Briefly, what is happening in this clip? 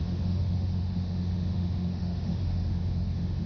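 Cessna 172's piston engine and propeller heard from the cockpit, a steady low drone on final approach for landing.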